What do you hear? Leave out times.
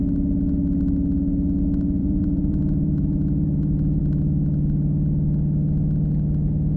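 Ford 4.6-litre V8 of a 2001 Mustang GT with its cat-back exhaust deleted (no mufflers or resonator), heard from inside the cabin.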